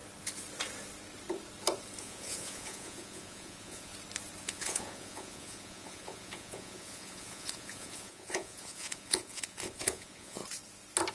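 Pliers pulling a split pin from a castellated nut on a car's front suspension pivot: faint, scattered small metallic clicks and scrapes. Near the end, a quick cluster of sharper clicks as a socket goes onto the nut.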